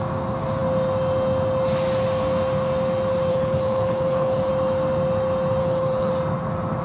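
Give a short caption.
Automatic car wash machinery running, heard from inside a car.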